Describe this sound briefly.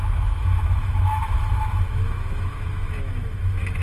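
Wind buffeting the microphone of a camera mounted outside a stock automatic 2007 Ford Focus driven hard through an autocross course. Under the buffeting, engine and tyre noise swells louder in stretches, and the engine's pitch rises and falls.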